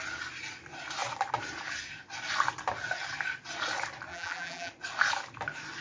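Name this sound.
spoon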